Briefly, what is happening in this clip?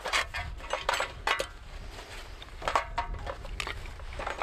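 Steel tent pegs clinking and rattling against each other and the metal toolbox as a hand rummages through them, in two long bouts of jangling.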